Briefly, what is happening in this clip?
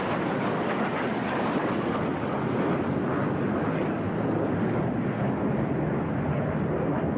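Jet aircraft in flight.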